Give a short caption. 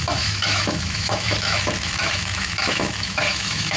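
Squid rings sizzling in an aluminium wok while a metal spatula stirs them, with many sharp scrapes and taps of metal on the pan over a steady frying hiss. This is a short first sauté to draw the dirt out of the squid.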